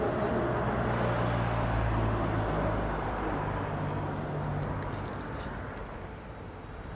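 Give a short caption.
Trolleybuses and street traffic passing.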